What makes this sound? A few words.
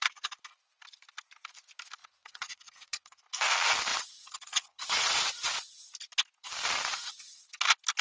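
jigsaw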